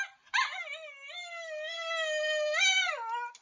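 Alaskan Klee Kai complaining loudly while being towel-dried: two short yips, then one long, high whining howl that lifts briefly near the end and drops away, the dog's 'talking' protest at being dried.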